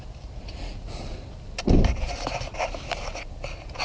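A pickup truck door shut once with a heavy thud about halfway through, followed by faint clicks and rustling.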